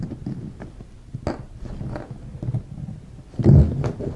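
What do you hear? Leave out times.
Handling noise from fingers working thin cord wires into a small plastic soldering clip on a cloth-covered bench: scattered light clicks and rustles.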